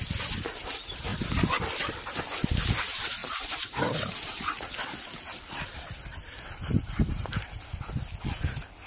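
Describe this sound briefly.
A German Shepherd and a white dog play-fighting in grass, giving short growls and grunts in irregular bursts.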